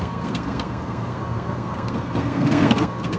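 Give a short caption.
Handling noise: scattered small clicks and rustles.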